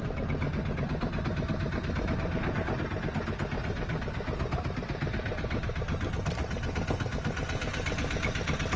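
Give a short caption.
Fishing boat's engine running steadily, with a fast, even beat and a heavy low rumble.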